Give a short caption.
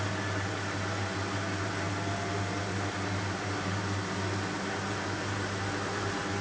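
BEKO WMY 71483 LMB2 front-loading washing machine with a ProSmart Inverter motor, its drum speeding up into a spin.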